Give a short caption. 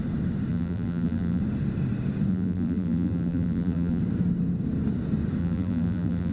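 Idling scooter engines in a pack of stopped scooters, a steady low rumble with city traffic behind it.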